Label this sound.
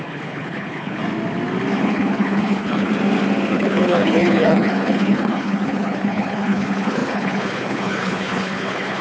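tractor engine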